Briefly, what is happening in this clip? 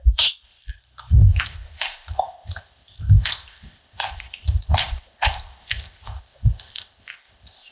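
Silicone spatula stirring and folding a thick cream-cheese mixture in a glass bowl.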